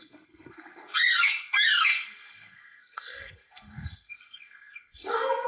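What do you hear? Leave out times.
Pet Psittacula parakeets (rose-ringed and Alexandrine) screeching.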